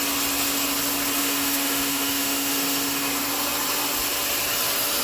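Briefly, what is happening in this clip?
Electric hand mixer running steadily with a constant motor hum, whisking flour-and-cornstarch slurry into gravy in a pot.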